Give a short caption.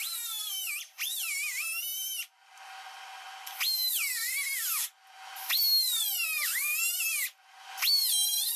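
Angle grinder with a cut-off wheel cutting sheet steel in a series of short bursts.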